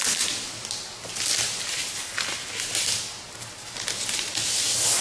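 Protective plastic film being peeled off a sheet of acrylic: crinkling plastic with sharp crackles, coming in several uneven rustling swells.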